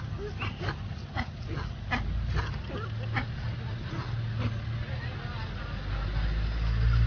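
Long-tailed macaques making a quick run of short squeaks and clicks in the first half. A steady low rumble runs underneath and grows louder near the end.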